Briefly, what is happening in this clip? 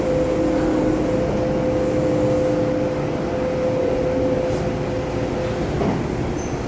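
Kintetsu Shigi Line electric train running, heard from inside the car.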